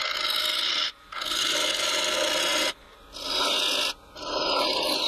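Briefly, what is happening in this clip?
Gouge cutting a spinning manzanita burl on a wood lathe.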